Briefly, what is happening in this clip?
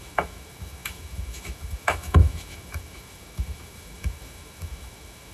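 Small clicks, taps and knocks of screws, a screwdriver and a plastic tape recorder case being handled during reassembly.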